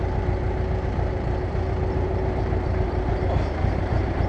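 Ursus tractor's diesel engine running steadily at close range, with a steady tone over it that stops about three and a half seconds in while the front loader's hydraulic levers are worked.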